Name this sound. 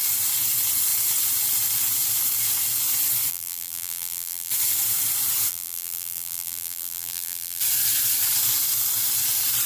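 frying meat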